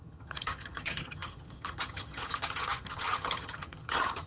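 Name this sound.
foil wrapper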